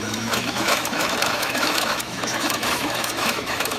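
DX Build Driver toy belt's red crank handle being turned by hand, its plastic gear mechanism giving a fast, continuous run of clicks.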